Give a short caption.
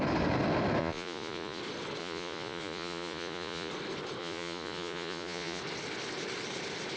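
A small backpacking gas stove on an MSR IsoPro canister being lit.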